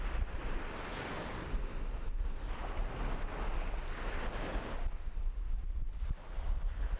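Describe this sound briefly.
Small sea waves breaking and washing up a sandy shore.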